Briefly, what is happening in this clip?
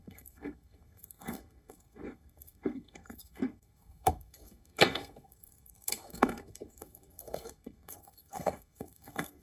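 A person biting into a block of white chalk and chewing it.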